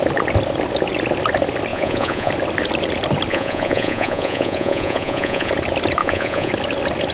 stream finland4
A small stream in the woods of Finland.
field-recording, stream, nature, water, river, ambient